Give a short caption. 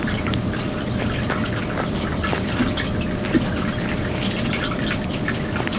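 A cat grooming itself close up, its tongue licking its fur in many small, irregular wet clicks. A faint steady hum lies beneath.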